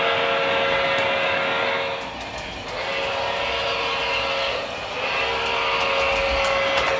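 Model locomotive's onboard sound system sounding a multi-note chime signal in three long blasts with short breaks between. Underneath is the rumble of the toy trains running on the track, with scattered clicks.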